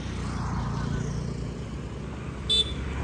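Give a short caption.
A motor vehicle's engine rumble swelling as it passes close by.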